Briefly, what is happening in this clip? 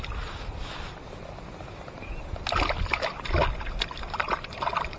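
Shallow water splashing in short spells as a small brook trout thrashes at the shoreline and is scooped out by hand.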